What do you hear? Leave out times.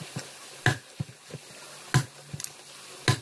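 Steel adze blade chopping into a wooden log, hollowing it out.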